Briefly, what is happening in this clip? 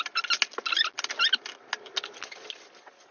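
Small plastic and wooden kit parts being handled and fitted together: a busy run of clicks and light knocks, with short squeaks of parts rubbing against each other.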